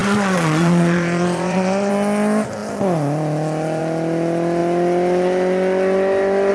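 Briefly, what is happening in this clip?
Rally car engines at full throttle, the revs rising and falling repeatedly through lifts and gear changes.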